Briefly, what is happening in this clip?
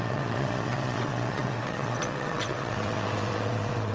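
Diesel engine of a milk tanker lorry running on the move, heard from inside the cab, its note shifting in steps a few times.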